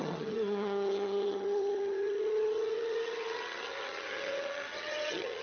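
McLaren Solus GT's Judd-derived naturally aspirated V10 passing close by and then accelerating away, its pitch rising steadily as it pulls up the road. Near the end comes a brief sharp dip in pitch, an upshift.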